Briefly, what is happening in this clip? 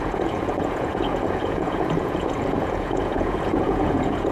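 Steady rushing and bubbling of water pouring into a tank, heard through a submerged camera.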